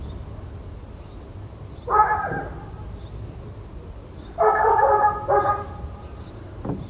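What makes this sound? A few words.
dog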